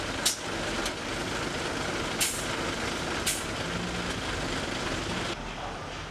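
Heavy diesel truck engine running under load as the orange Fuso tanker struggles across a slippery mud road. Several short, sharp hisses cut through the engine sound during the first few seconds, and the background changes about two-thirds of the way in.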